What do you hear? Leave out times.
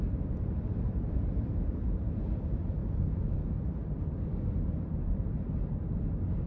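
Steady road and engine noise inside a car driving on the highway.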